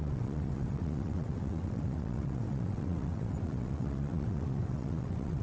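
Steady, unchanging soft noise for baby sleep: a deep, even hiss weighted heavily toward the low end, with little high treble.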